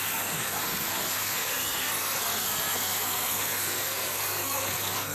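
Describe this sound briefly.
Vacuum cleaner running steadily, a constant hiss over a low hum, as its crevice nozzle is drawn through a dog's thick coat.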